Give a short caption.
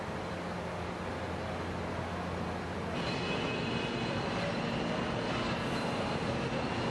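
Car assembly plant floor noise.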